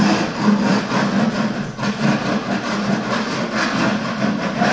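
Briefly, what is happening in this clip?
A wide drywall knife scraping against a wall in repeated strokes.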